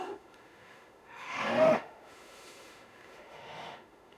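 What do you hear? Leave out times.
A rock climber's effortful grunts and shouts while making hard moves: a few short grunts.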